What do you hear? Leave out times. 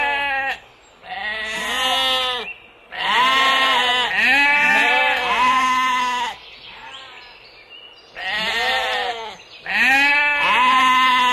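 Several sheep bleating over one another in repeated runs of calls.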